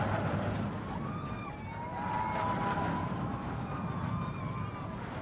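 Road traffic: a steady rumble of vehicles with drawn-out, slightly wavering tones over it, several at once a little past the middle.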